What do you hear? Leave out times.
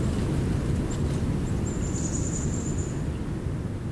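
Winter outdoor ambience.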